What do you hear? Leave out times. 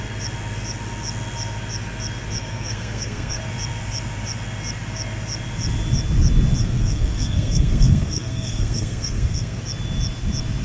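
Cricket chirping steadily in rapid, evenly spaced pulses, over faint steady hum.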